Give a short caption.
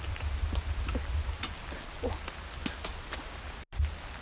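Scattered sharp clicks, snaps and rustles of fruit clusters being pulled off a tree's branches, with a few soft thumps, over a steady outdoor hiss.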